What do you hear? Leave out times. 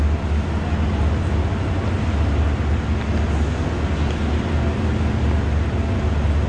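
Steady low drone of an idling diesel train at a station platform, an even engine rumble with no let-up.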